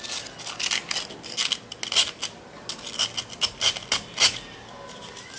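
Sandpaper rubbed back and forth along a thin wire, making quick, uneven scratchy strokes that stop about four and a half seconds in.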